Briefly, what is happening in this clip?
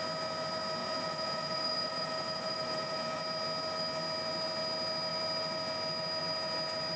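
Helicopter cabin noise in flight: a steady, loud rush of engine and rotor with a constant high whine of several tones.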